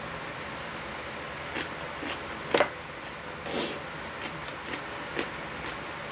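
Scattered light clicks and taps of chopsticks and a spoon on bowls during a meal, with a sharper click about two and a half seconds in and a brief rustle about a second later.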